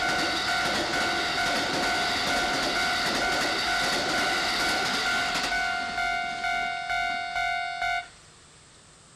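Level-crossing warning bell ringing with a steady, piercing tone while a Keikyu 2100-series eight-car train rolls past with wheel-on-rail rumble. The train noise fades about five and a half seconds in, and the bell stops abruptly a couple of seconds later once the train has cleared the crossing.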